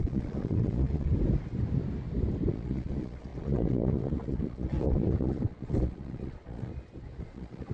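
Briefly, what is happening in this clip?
Wind buffeting the microphone, an uneven low rumble that rises and falls in gusts.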